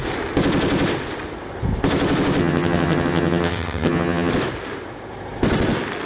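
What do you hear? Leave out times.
Machine-gun fire in repeated long bursts, with short pauses between them.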